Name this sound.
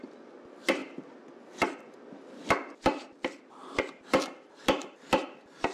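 knife chopping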